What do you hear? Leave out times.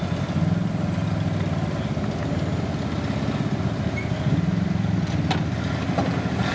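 An engine idling steadily with a low, even pulse.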